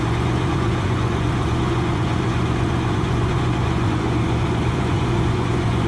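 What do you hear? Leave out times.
Cummins 8.3 L inline-six turbo diesel of a Ford F800 bucket truck idling steadily.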